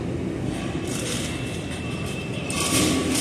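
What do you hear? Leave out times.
Shopping cart wheels rumbling over a store floor amid steady grocery-store background noise.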